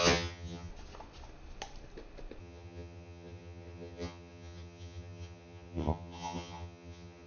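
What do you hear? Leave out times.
Trading card packaging being opened and handled.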